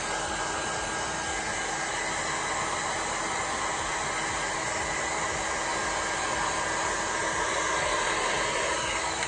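Heat gun on high heat and high fan blowing steadily through a long extender nozzle across wet resin, pushing it out into waves. It cuts off with a click near the end.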